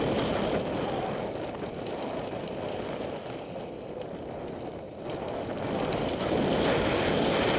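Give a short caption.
Downhill mountain bike ridden fast down a dirt forest trail: wind rushing over the helmet camera's microphone, with tyres rolling on dirt and occasional clicks and rattles from the bike.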